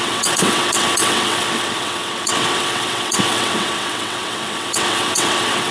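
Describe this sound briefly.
Computer mouse and keyboard clicks.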